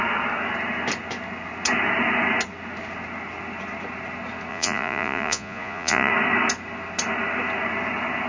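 Receiver static and band noise from a Yaesu FT-2000 on the 10-meter band, stepping louder and quieter as the Ameritron RCS-8V remote antenna switch is clicked through its positions: each antenna brings in a different noise level, and the grounded position goes quieter. Sharp clicks mark each change, about nine in all.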